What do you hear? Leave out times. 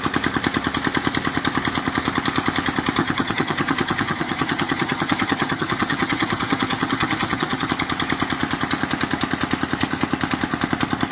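Small engine running steadily with a rapid, even thumping beat that never changes through the stretch.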